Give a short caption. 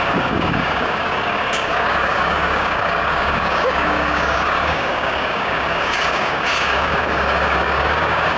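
Scania T-cab lorry's diesel engine running steadily as the truck and trailer move slowly, with a couple of short air-brake hisses.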